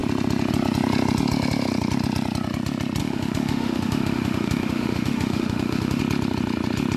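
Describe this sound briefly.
Stihl MS 381 chainsaw's 72 cc two-stroke engine running steadily on a test run.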